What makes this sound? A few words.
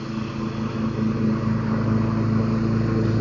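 riding mower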